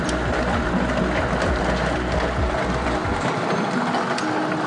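Heavy hail pelting pavement and parked cars: a steady dense clatter of many sharp impacts. A low rumble under it stops about three and a half seconds in.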